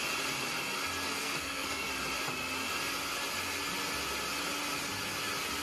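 Countertop blender motor running steadily at speed, churning a thick purée of roasted pumpkin and vegetables with coconut oil in its glass jar.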